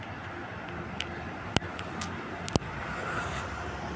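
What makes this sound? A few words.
metro train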